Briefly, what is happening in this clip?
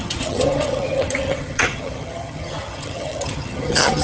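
Handling noise from glass nail polish bottles and their plastic caps being picked up and set down, with long acrylic nails tapping them.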